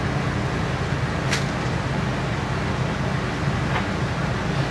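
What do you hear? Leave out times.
Steady low mechanical hum.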